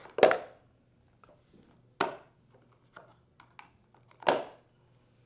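Plastic rear wheel covers of a Craftsman walk-behind mower snapping off as a flathead screwdriver pries them loose: three sharp snaps about two seconds apart, with faint clicks and scrapes between.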